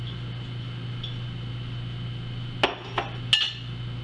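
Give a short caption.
Small dishes clinking and knocking against a big mixing bowl as chopped vegetables are tipped in.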